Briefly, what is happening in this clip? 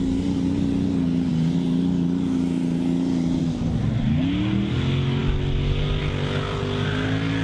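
Supercharged V8 engines of mini modified pulling tractors running hard under load.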